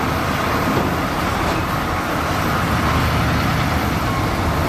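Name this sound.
bulldozer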